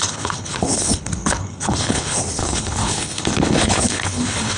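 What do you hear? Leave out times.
Fine-tip black pen scratching on paper as small petal strokes are inked, heard faintly as irregular little ticks and scratches with slight paper rustle.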